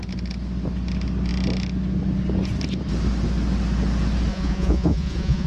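A moving vehicle: steady engine and road rumble with wind buffeting the microphone, and a few short knocks about four and a half seconds in.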